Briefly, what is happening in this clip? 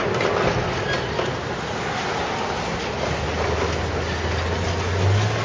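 A hydraulic demolition excavator breaking up a reinforced-concrete building: its diesel engine runs under load while broken concrete clatters and crumbles down.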